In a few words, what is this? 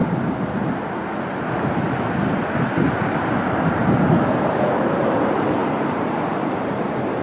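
traffic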